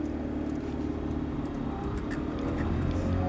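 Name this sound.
car engine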